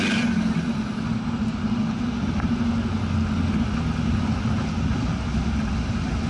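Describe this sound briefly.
Ford Ranger MK2's WL-T turbodiesel engine heard at the tailpipe as the truck drives along, pulling and easing off.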